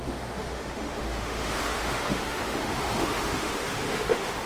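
A Ford Ranger ute driving through a shallow rocky creek, its tyres throwing up rushing, splashing water that swells louder as it passes close by, with a low engine hum underneath.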